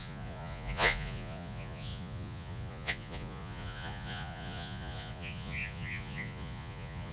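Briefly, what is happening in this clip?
Crickets singing a steady high-pitched drone without pause, with a few sharp clicks.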